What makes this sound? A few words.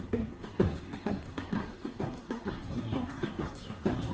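footsteps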